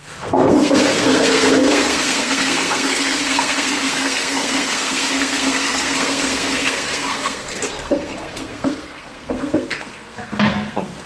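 Low-level Armitage Shanks Compact cistern flushed by its lever into an Armitage Shanks Magnia pan. A sudden rush of water starts about half a second in and runs steadily for about seven seconds, then dies down into a few splashes and knocks near the end.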